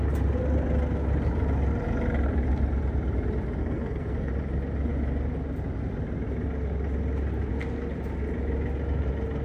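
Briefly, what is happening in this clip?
A vehicle engine idling steadily, a constant low hum with a slightly wavering higher tone over it, and a few faint clicks.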